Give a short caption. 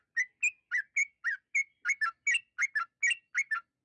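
Caged yellow-vented bulbul singing loudly: quick runs of short chirping notes broken by brief pauses.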